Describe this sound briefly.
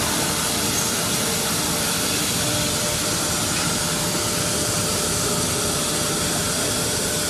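Hurco VM1 CNC vertical machining centre running a program in automatic.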